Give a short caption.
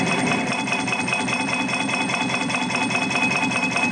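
Metal lathe running with a plate gear blank in the chuck.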